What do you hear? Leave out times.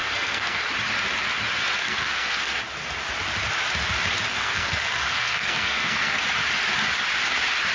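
HO scale model intermodal train rolling along the track: a steady rushing clatter of small metal wheels on the rails over a low rumble.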